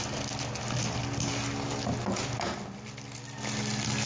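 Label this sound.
bubble wrap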